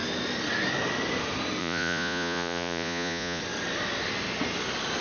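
Radio-controlled dirt-oval race cars running laps, their motors making a high whine that rises and falls as the cars speed past.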